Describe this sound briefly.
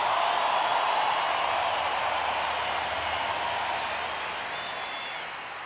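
A large stadium crowd cheering and applauding.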